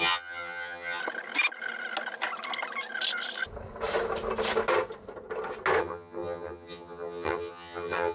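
Sharp clicks and small metallic knocks from work on a steel cart frame. About three and a half seconds in, the sound changes to the steel cart's swivel casters rolling on concrete, with several loud knocks and bumps.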